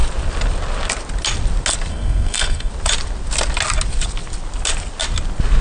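Dry wood snapping in a series of sharp cracks, about nine over a few seconds, as twigs are broken off a stick. Low wind rumble on the microphone underneath.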